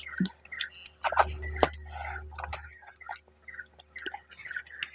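Close-miked eating of fish head curry and rice by hand: wet chewing with many sharp mouth clicks and smacks, and the squish of the soft fish head being pulled apart.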